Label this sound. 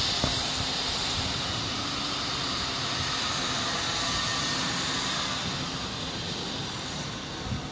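roasting machine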